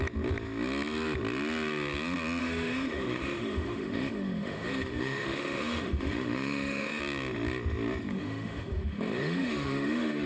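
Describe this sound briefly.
Engine of a dirt-track race machine heard onboard at full race pace.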